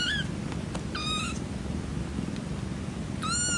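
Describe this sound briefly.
Young kittens mewing while nursing.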